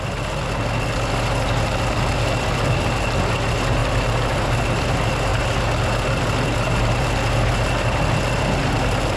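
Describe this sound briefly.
Engine-driven corn harvest machinery running steadily at constant speed, with a steady high whine over the engine.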